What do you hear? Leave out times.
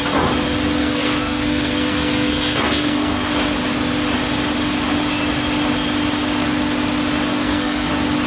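250-ton hydraulic press running.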